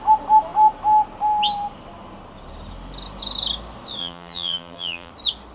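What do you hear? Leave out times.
Zebra dove (merbuk) cooing.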